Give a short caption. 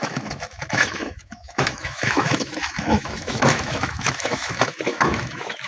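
A machete chopping banana stem against a wooden trough: about seven sharp chops, irregularly spaced. Between the chops there is softer crunching from calves chewing the cut stem.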